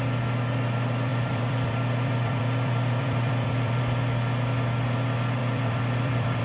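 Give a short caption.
Pen-turning lathe running steadily with a constant low motor hum while a wet micro-mesh pad is held lightly against the spinning acrylic pen blank.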